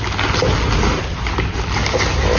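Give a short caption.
Clear protective plastic film being peeled off an acrylic diffuser plate: a soft, continuous crackling with small clicks.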